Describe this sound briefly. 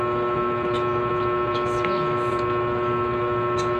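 A steady hum of several held tones, with scattered light crinkles and crunches from a foil snack bag being picked through and cheese-ring snacks being eaten.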